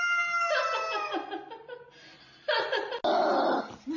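A cat's long, drawn-out yowl, held on one steady pitch and joined by a second overlapping yowl, trailing off about one and a half seconds in. After a short lull, a loud harsh noise breaks in near the end.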